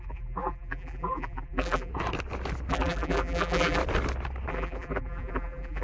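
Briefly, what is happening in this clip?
Baboons giving a few short calls.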